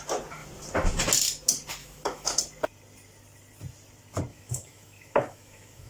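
Scratching and rustling of thick leather being worked with a small hand tool, with a few light clicks. About two and a half seconds in it goes quieter and a handful of sharp metallic clicks follow as a long steel ruler is laid and shifted on the leather-covered table.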